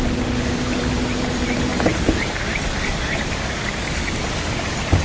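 Bass boat's bow-mounted electric trolling motor humming steadily. It cuts off about two seconds in and starts again near the end, over low wind and water rumble, with a few faint short chirps and small knocks in between.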